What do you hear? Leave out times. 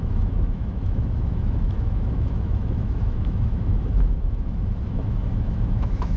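Steady low rumble of a car's engine and tyres on a wet road, heard from inside the cabin while driving.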